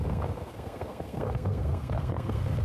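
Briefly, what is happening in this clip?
Wind buffeting the microphone on a moving motorcycle, with the bike's engine running underneath.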